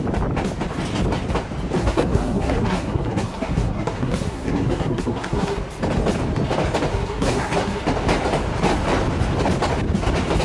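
Narrow-gauge passenger coach running along the track, wheels clacking over the rail joints with steady rumble and rush of air, heard at an open coach window.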